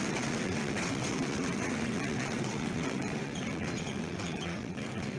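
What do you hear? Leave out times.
Long freight train of container wagons rolling past at speed.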